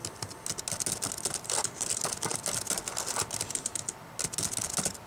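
Fast typing on a computer keyboard: a rapid, uneven run of key clicks with a brief pause, stopping about a second before the end.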